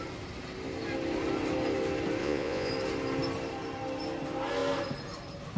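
Steam train's chime whistle sounding a chord: a short blast at the start, then a long blast of about four seconds, over the rumble and clatter of passenger cars rolling past on the rails.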